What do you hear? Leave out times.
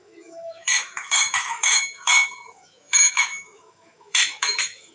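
Stainless steel chakli press being handled: a run of sharp metal clinks and knocks with a ringing tone, steel on steel.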